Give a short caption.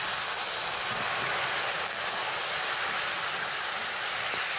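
Pork frying in a wide pan over a wood fire with a steady sizzle.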